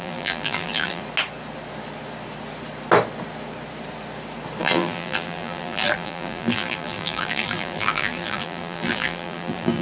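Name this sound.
water splashing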